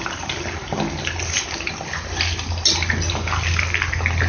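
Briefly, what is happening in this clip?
Chicken pieces deep-frying in hot oil in an iron kadai.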